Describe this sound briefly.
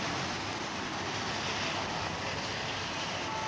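Street traffic on a wet road.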